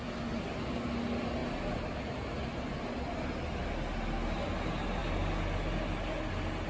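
Mercedes-Benz Tourismo coach's diesel engine pulling away at low speed, a steady low rumble that swells slightly about five seconds in.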